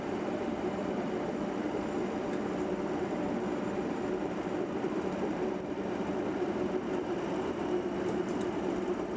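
Class 90 25 kV AC electric locomotive pulling slowly away under power: a loud, steady hum with a few held tones from its traction equipment.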